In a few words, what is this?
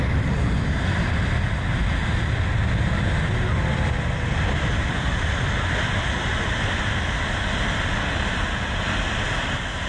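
jet engine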